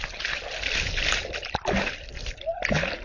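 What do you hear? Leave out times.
A brief cry falling in pitch.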